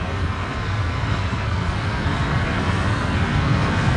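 Fiat ALn 668 diesel railcar drawing into a station, its diesel engines running with a deep, steady rumble that grows gradually louder as it comes closer.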